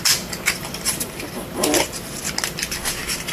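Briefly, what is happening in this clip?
Small box being opened by hand: faint scattered clicks and rustles of cardboard or paper.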